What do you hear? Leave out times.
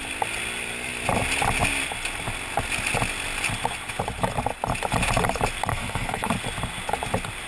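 BMW adventure motorcycle ridden over a rocky dirt road, heard from a helmet camera: the engine runs under wind buffeting on the microphone, with frequent knocks and rattles as the bike jolts over stones.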